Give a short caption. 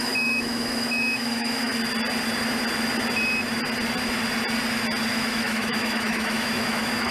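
Tricopter's electric motors and propellers whirring in flight, a steady hum over a rush of air noise, heard from the craft's onboard camera.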